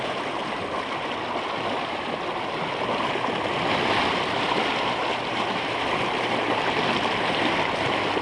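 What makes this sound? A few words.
river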